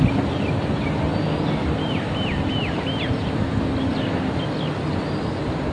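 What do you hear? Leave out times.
Red-wattled lapwing calling: short, sharp calls that each drop in pitch.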